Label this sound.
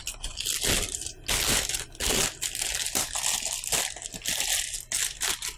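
plastic wrapping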